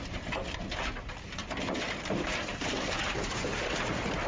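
Thin sheet-metal skin of a crashed light plane's fuselage being worked by hand, a dense run of crinkling and scraping noises.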